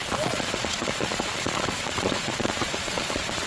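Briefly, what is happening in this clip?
Heavy rain falling steadily, with a dense, constant spatter of close drop hits.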